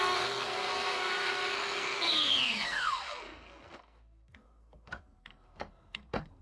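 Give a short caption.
Metabo angle grinder running and grinding down the horn of a deer's hoof.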